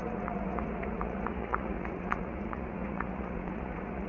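Pot of sinigang broth at a boil, bubbling with scattered small pops and clicks, the sharpest a little past the middle, as a wooden spoon stirs through it. A steady low hum runs underneath.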